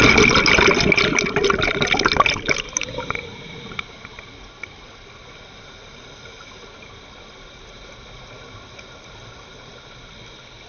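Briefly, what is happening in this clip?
Scuba regulator exhaust heard underwater from the diver's own mask.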